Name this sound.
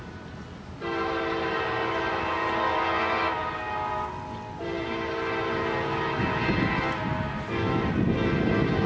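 train horn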